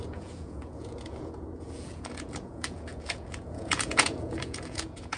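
Hands pulling apart a root-bound collard seedling's root ball, the soil and roots crackling and snapping in a run of sharp clicks that come thickest about three and a half seconds in.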